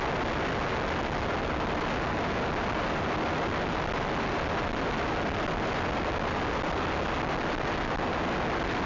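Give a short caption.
Scooter riding along a road: a loud, steady rush of wind and road noise over the mounted camera's microphone, with the scooter's engine running underneath.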